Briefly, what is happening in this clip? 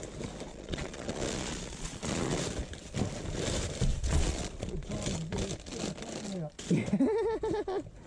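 Rubbish being rummaged through by hand close to the microphone: plastic rubbish bags and paper rustling and crinkling, with irregular clatters and knocks of objects against a metal skip bin.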